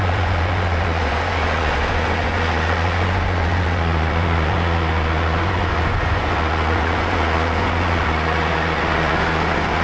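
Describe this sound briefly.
Cummins diesel engine of a Ford Dentside truck running.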